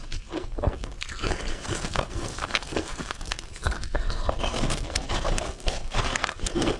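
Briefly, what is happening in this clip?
Purple frozen ice being bitten and chewed in big bites: a dense, continuous run of sharp crunches and cracks.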